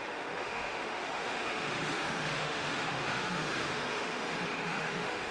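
ILIFE A4 robot vacuum running in spot mode, a steady rushing hum with a faint high whine, as it picks up cereal scattered on a hard floor.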